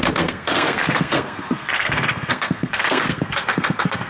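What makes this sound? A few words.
machine gun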